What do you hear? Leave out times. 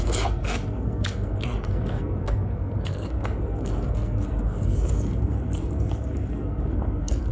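Close-miked eating sounds of a person biting and chewing grilled chicken and flatbread: many short wet mouth clicks and a few crunches, over a low steady hum.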